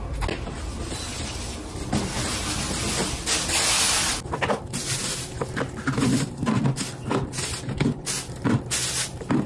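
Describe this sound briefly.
Hands handling household items such as shoes, a plastic bag and clear plastic storage drawers: a string of clicks, knocks and scrapes with short bursts of plastic rustling.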